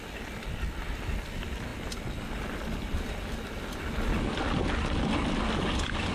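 Wind rushing over the microphone of a mountain bike descending a trail, with scattered clicks and rattles from the bike over the ground. The rush grows louder from about four and a half seconds in.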